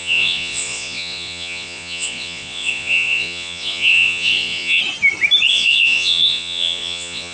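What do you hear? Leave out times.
Small birds chirping and singing on and off in the surrounding forest, picked up by the nest-camera microphone, with a few faint clicks.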